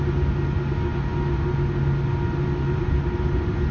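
Steady cabin noise inside a Boeing 787-8 taxiing after landing: a low rumble from the rolling airframe and the idling engines, with a few steady hum tones over it.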